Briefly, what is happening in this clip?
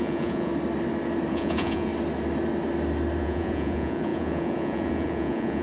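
Bobcat E26 mini excavator's diesel engine running while it digs.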